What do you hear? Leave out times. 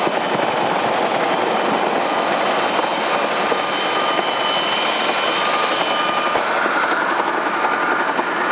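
Aircraft engine and propeller noise heard from inside a light plane's cabin, loud and steady.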